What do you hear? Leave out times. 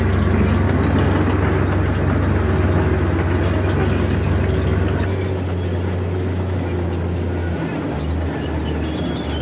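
Heavy bulldozer diesel engine running steadily under working load.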